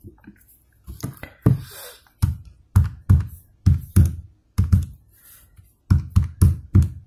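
Buttons of a Casio fx-100MS scientific calculator being pressed one after another: a run of a dozen or more dull plastic taps and clicks at an uneven pace, some in quick pairs, as a number is keyed in.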